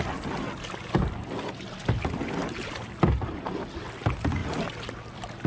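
Double-bladed kayak paddle stroking through lake water, alternating sides about once a second, each stroke a short splash and knock over a constant wash of water.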